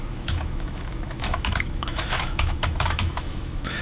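Typing on a computer keyboard: a short run of key clicks, unevenly spaced.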